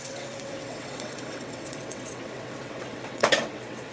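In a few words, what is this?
sizzling chicken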